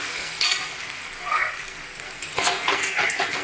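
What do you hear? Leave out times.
Eggs sizzling as they are scrambled in a steel kadai.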